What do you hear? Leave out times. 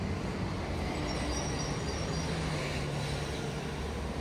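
City buses and heavy avenue traffic running at a bus platform.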